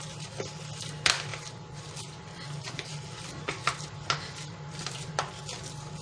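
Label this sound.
potato masher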